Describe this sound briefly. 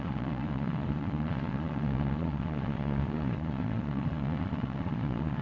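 Vintage single-cylinder motorcycle engine running at idle with a steady, fast chugging beat.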